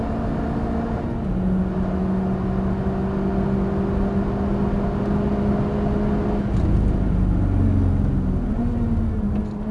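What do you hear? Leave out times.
Honda Civic Type R FK8's turbocharged 2.0-litre four-cylinder under hard acceleration on track, heard from inside the cabin with tyre and wind noise.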